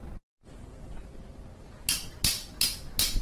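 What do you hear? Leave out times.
Hand tools working on a car's front brake caliper.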